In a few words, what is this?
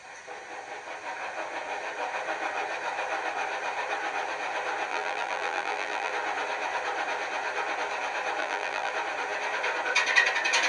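model train sound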